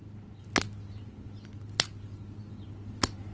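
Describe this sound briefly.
Stone drill bit being pressure-flaked against a leather pad.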